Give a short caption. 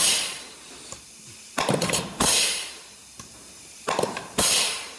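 ZF transmission gear-shift tower being cycled on the bench by compressed air.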